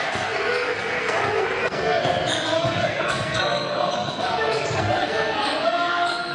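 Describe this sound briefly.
Live game sound in a gymnasium: a basketball bouncing on the hardwood court with players and spectators calling out and talking, echoing in the large hall.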